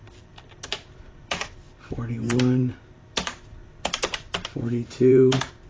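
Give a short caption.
Computer keyboard keys pressed one at a time.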